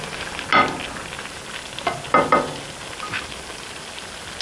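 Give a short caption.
A black serving spoon scooping rabbit stew out of a cast iron pan and knocking against the rim of a ceramic plate: a run of separate clinks and scrapes.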